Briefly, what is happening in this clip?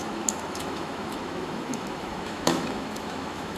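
Plates clinking against each other: a few light clinks.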